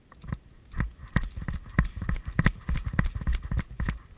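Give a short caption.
Quick, irregular footsteps with gear rattling and knocking close to the microphone as an airsoft player runs.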